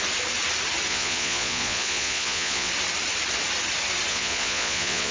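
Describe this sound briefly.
Steady rushing noise at an even level, like running water, with faint voices of people here and there.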